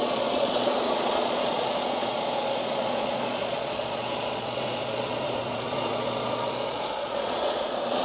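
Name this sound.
table saw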